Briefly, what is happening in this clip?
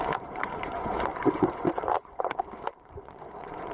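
Water heard from a camera held underwater.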